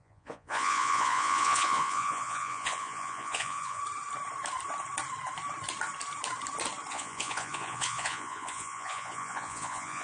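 Oxone electric food chopper running on a chicken meatball mix, its motor whining at a steady pitch, with sharp clacks throughout as ice cubes in the mix knock against the blades and bowl. It starts about half a second in and cuts off suddenly near the end.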